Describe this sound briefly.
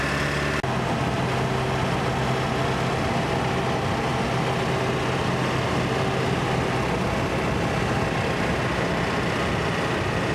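Vehicle engine running steadily with road noise, heard from inside the cab while driving.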